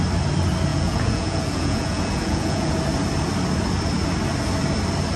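Running CNC machine-tool equipment: a steady low hum and a faint high whine over an even hiss, without change.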